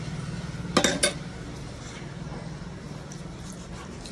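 A spoon clinking against a vessel, with two sharp clinks about a second in, over a faint steady hum.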